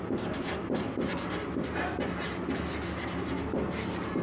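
Marker pen writing a word on a whiteboard: about eight short strokes and taps, unevenly spaced.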